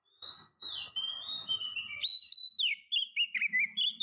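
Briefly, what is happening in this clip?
Oriental magpie-robin singing: loud bursts of varied whistles and chirps, the notes gliding up and down, broken by short pauses.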